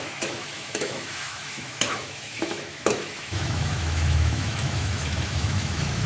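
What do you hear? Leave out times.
Pork, potatoes and onions sizzling in an aluminium kadai while a ladle stirs them, with frequent sharp clinks and scrapes of the ladle against the pan.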